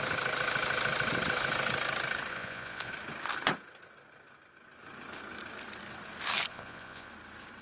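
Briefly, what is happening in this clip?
2007 Toyota Hilux's 3.0-litre four-cylinder common-rail turbo-diesel idling steadily with diesel clatter.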